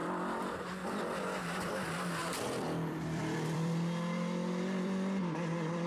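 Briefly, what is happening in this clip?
Renault Clio RS Cup race car engine revving hard and dropping back over and over, as the car accelerates, shifts and lifts off through the slalom.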